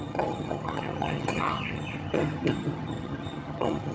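Grated coconut being scooped out of a bowl and dropped into a steel puttu steamer tube: a few light clicks and taps of the utensil against the bowl and the metal rim, with soft rustling in between.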